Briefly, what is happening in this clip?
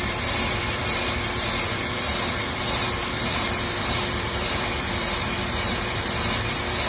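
Accu-Turn brake lathe machining a warped brake rotor: the cutting bits scrape steadily across the turning rotor faces over the hum of the lathe.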